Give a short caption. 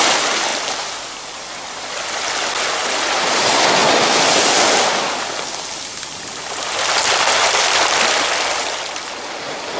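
Small waves washing in on a pebble shore.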